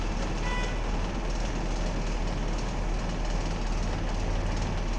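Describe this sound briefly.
Truck engine running steadily, heard from inside the cab. Over it a vehicle horn sounds one steady note.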